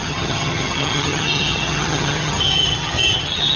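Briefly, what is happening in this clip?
Busy street traffic with a steady engine rumble and vehicle horns honking in several short blasts.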